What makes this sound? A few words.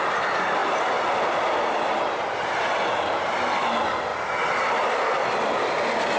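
freight train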